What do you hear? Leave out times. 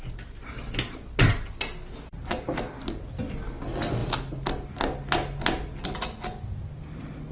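Irregular clicks, taps and clinks of small metal parts being handled and fitted onto a push reel mower's side plate: a washer, a spring and a drive gear going onto their shafts.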